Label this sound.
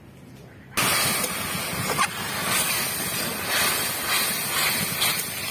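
sizzling gravy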